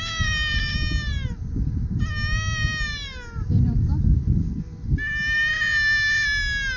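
A young child crying in three long wails, each holding its pitch and then falling away at the end, over wind rumbling on the microphone.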